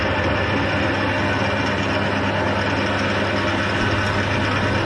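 Hafco AL320G metal lathe running steadily, its motor and spindle drive giving an even mechanical hum while a steel shaft is turned; the hum gets a little louder about four seconds in.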